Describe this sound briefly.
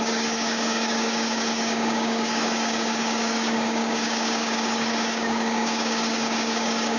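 A CNC lathe turns a metal bar with a carbide insert under coolant.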